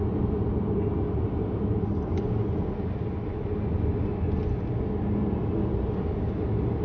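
Steady low rumble of road and wind noise from a car driving at highway speed, heard from the car. It starts abruptly just after the beginning.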